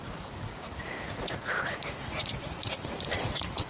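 Feet running in a sand arena and a person's breathing, heard as a few short, soft scuffs and breaths.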